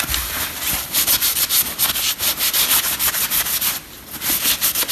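Quick back-and-forth wiping strokes over the plastic housing of a Ryobi cordless impact wrench, with a short pause about four seconds in. The oily grime is being rubbed off with isopropyl cleaning alcohol.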